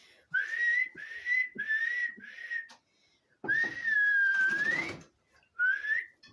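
A person whistling to a calf to coax it to drink from a bucket. Four short notes come first, then a longer note that sags and then rises, then one short rising note near the end.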